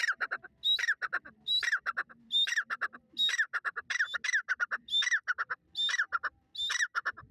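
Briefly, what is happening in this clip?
Female grey francolin (teetar) calling over and over, about eleven phrases in quick succession. Each phrase is a high note that sweeps down into a rapid run of short, clipped notes.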